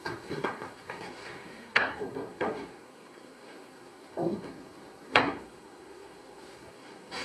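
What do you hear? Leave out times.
Irregular knocks and short scrapes of wood on wood from hand-tool work on pine at a workbench, about a dozen unevenly spaced.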